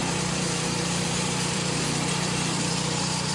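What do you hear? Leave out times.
Karakat (homemade all-terrain vehicle on wide low-pressure tyres) engine running steadily under load as it drives along.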